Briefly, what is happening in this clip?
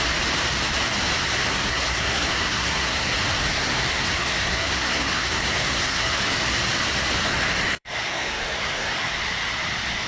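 Heavy rain falling steadily, an even hiss.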